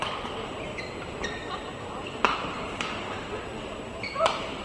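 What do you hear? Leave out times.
A badminton rally: sharp racket strikes on the shuttlecock at irregular intervals.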